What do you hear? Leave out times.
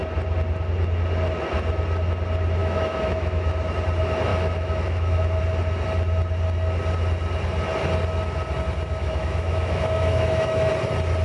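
SNCF CC 72100-class diesel locomotive moving slowly along a station platform, its engine a steady deep drone with a held higher whine above.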